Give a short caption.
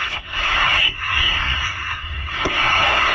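Mitsubishi Electric pocket radio hissing with static from its small speaker, off-station as the dial is turned. The hiss comes and goes in patches with a few sharp clicks and crackles.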